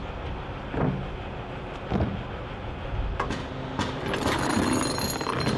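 A crane's engine runs with a steady low hum, with two knocks at about 1 and 2 seconds. From about four seconds in, loose stainless-steel rigging wires and turnbuckles clink and rattle against the mast as it is lifted out.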